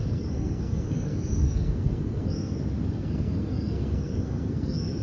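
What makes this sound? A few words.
bird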